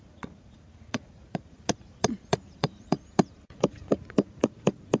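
Hammer tapping small wooden stakes into the ground: sharp wooden knocks, a few spaced out at first, then quickening to a steady three or four strikes a second over the second half.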